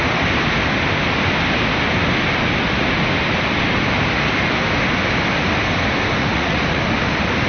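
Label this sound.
floodwater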